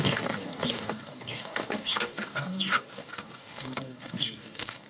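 Chickens clucking, with several sharp clinks and knocks as stew is dished onto a metal tray.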